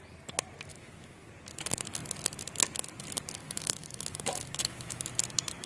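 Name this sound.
mustard seeds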